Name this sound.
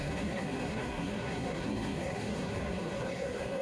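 freight train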